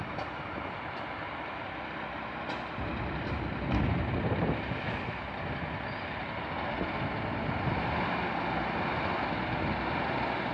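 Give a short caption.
Iveco fire engine's diesel running as it pulls out of the station bay.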